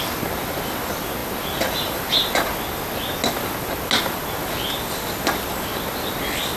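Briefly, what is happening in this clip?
Stiff paper crinkling and crackling in the hands as paper is peeled off a hardened paper canopy shell for an RC helicopter, in scattered short crackles and rustles with pauses between them.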